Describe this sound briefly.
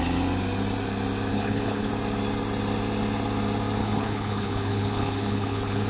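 Caterpillar D6R XL bulldozer's diesel engine running steadily.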